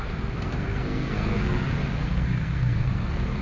Zhengqi N. Rd., Taitung City - Fried chicken shop
In the street, Fried chicken shop, Traffic Sound
Taitung County, Taiwan, 6 September 2014